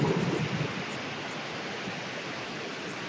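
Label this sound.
food processor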